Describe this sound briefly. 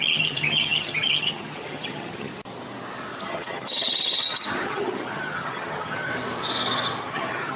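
Eurasian blue tit singing.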